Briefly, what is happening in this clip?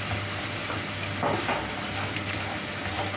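Wooden spatula stirring peppers in a thickening milk sauce in a non-stick frying pan, with faint scrapes and light knocks against the pan.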